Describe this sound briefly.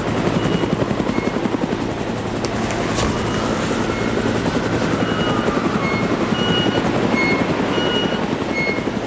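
Helicopter overhead.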